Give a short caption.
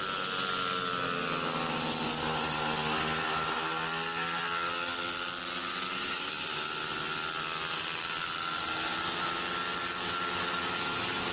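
Bajaj Pulsar 200 NS single-cylinder engine at high revs on a race track, heard from the bike with loud wind rush.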